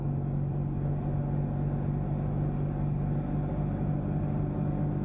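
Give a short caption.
Fiat 126p's rear-mounted air-cooled two-cylinder engine droning steadily at cruising speed, heard from inside the small car's cabin with road and tyre noise.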